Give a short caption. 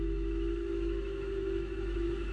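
John Deere 6930 Premium tractor's six-cylinder diesel engine running at steady revs as the tractor drives along, a constant drone with a low rumble beneath.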